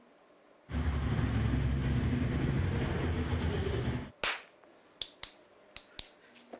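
Busy city street noise, dense traffic and crowd din, for about three seconds, cutting off abruptly; then a loud sharp crack followed by a quick series of about six sharp clicks.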